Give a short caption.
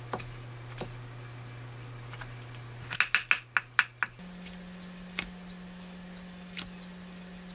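Kitchen knife slicing through a soft block of buckwheat jelly and tapping the wooden cutting board. There are a few single taps.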